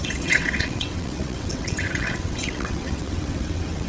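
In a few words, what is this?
dripping water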